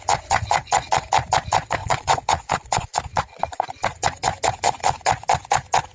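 Kitchen knife slicing a red onion on a wooden chopping board: quick, even knocks of the blade striking the wood, about six a second.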